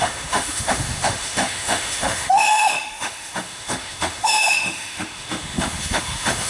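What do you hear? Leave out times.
Steam locomotive working a passenger train.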